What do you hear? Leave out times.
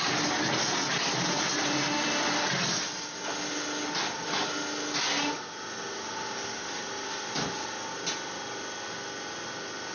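Concrete paver block making machine running: a steady mechanical hum with repeated knocks and clanks.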